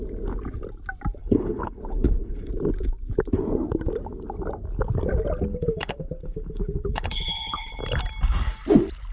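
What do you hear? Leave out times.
Underwater sound picked up by an action camera in its waterproof housing: a muffled low rumble of moving water, broken by irregular clicks and knocks.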